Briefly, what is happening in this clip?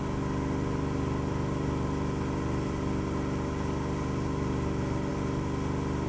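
Towing boat's inboard engine running at a steady speed, a constant drone that does not change pitch, with the rush of the churning wake behind the boat.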